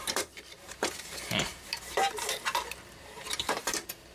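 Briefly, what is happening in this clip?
Scattered light metallic clicks and clatters as hands tug at cables and the sheet-metal chassis, trying to work a stuck CRT monitor assembly loose.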